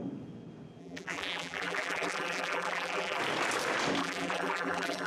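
Audience applause that breaks out about a second in and then holds steady and loud.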